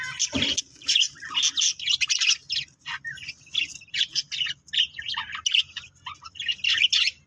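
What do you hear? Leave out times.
Budgerigar chicks chirping rapidly and without pause as the mother budgie feeds them: high, squawky begging calls.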